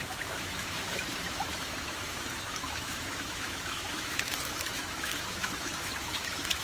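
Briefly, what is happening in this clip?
Shallow creek trickling over a low rock ledge, a steady light rush of water.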